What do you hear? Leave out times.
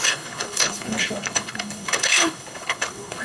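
Plastic Lego pieces clicking and knocking irregularly as hands work a part of a Lego Death Star model.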